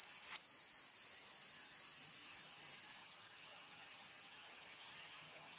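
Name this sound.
insects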